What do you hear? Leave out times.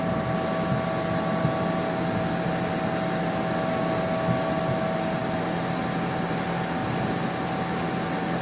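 Embraer ERJ 145's rear-mounted Rolls-Royce AE 3007 turbofan engines running at taxi power, heard inside the cabin: a steady whine over a rushing hum.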